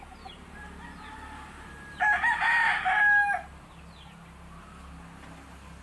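Game fowl rooster crowing once, a loud call about a second and a half long, starting a little over one and a half seconds in.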